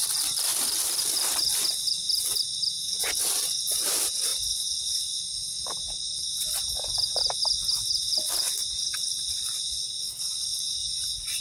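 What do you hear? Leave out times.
A steady chorus of crickets and other night insects trilling in high, pulsing chirps.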